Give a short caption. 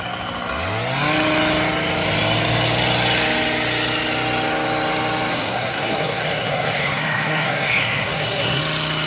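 Gas-powered two-stroke hedge trimmer running at speed while cutting dry ornamental grass.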